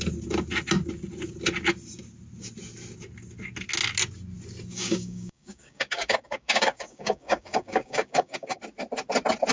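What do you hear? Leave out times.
Small metallic clicks, taps and scrapes of a nut driver on nuts and screws as the horn driver and crossover parts are loosened inside a wooden speaker cabinet.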